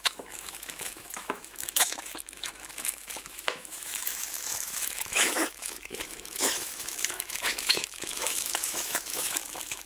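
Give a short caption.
Disposable plastic gloves crinkling in irregular bursts as hands pull apart braised pork trotters, with sticky tearing of skin and meat, and biting and chewing.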